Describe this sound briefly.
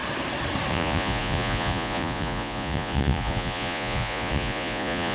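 Several iRobot Roomba and eufy robot vacuums running together, their motors and brushes making a steady whirring hiss.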